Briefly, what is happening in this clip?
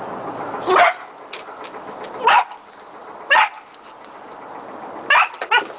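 Spaniel puppy barking.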